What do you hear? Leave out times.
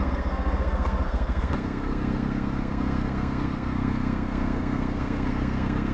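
CSC RX4 motorcycle engine, a new bike on its break-in ride.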